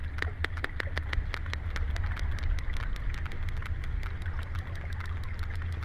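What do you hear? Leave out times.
Sperm whales clicking underwater: a dense stream of sharp clicks over a steady low rumble, with a few louder clicks standing out now and then. These are the whales' social coda exchanges, a family 'conversation' of repeated click patterns.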